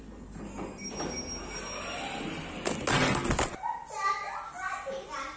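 A quick, loud run of several knocks lasting under a second, about three seconds in, among children's voices.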